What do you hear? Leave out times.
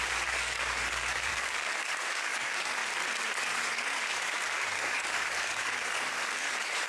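Audience applauding steadily, a long round of applause in a concert hall.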